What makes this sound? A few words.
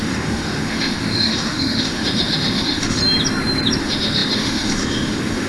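songbird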